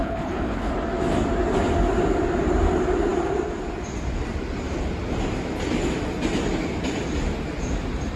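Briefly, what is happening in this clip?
Moscow metro 81-740/741 Rusich articulated train heard from inside the car while running, with a loud, steady rumble of wheels on rails.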